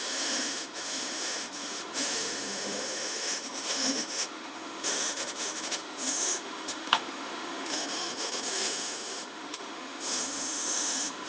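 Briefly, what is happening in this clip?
A tool scraping against wood spinning on a wood lathe: a steady rasping hiss with a few short breaks.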